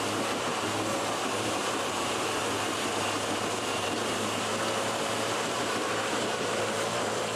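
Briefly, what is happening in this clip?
Off-road Jeep engine running at steady, low revs as it crawls up a steep, loose dirt hill, its pitch wavering only slightly.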